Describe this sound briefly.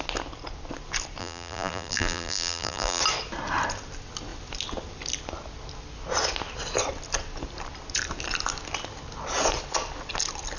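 Close-miked chewing and mouth noises of a person eating mouthfuls of rice with braised fish, many small wet clicks and smacks.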